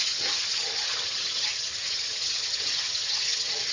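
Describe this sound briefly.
Sliced onions and capsicum sizzling in hot oil in a pan while a spatula stirs them, with faint scrapes of the spatula against the pan now and then.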